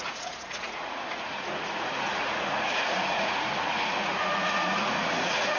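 Outdoor city traffic: a car passing on a nearby street, its sound slowly swelling over a few seconds against a steady background of road noise.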